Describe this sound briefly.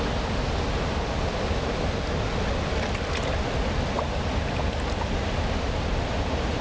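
Mountain river water rushing over rocks and shallows, a steady, even sound of flowing water.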